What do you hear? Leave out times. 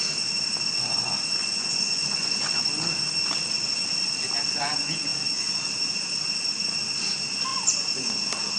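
Steady insect chorus: a continuous high-pitched drone that holds one even level throughout.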